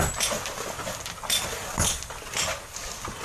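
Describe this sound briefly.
Long bamboo poles scraping and knocking against a sand-and-stone cliff face.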